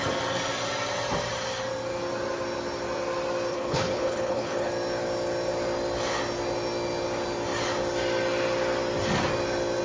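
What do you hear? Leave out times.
Haas VF-6/40 CNC vertical machining center running under power, a steady machine whine with two held tones over a hum, while its table traverses. A few short sharp knocks stand out now and then.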